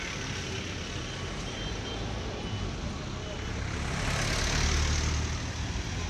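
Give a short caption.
Road traffic noise: a steady wash of passing cars and a small truck, swelling as vehicles go by.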